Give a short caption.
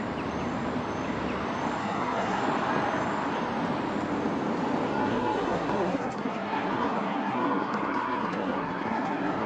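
Steady road traffic noise.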